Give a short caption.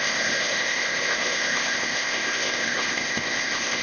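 Metal clicks and clanks as the drill chuck is tightened with a wrench.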